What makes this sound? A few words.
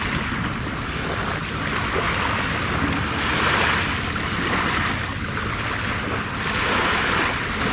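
waves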